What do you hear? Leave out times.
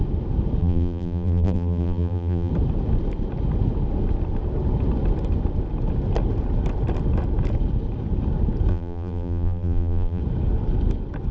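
Steady wind rush on the microphone of a camera riding on a moving recumbent trike, mixed with road noise from its tyres.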